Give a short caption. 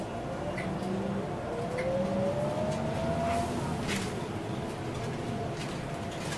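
Interior of a Scania OmniLink CL94UB city bus accelerating.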